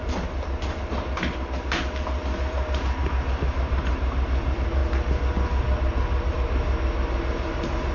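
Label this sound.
diesel train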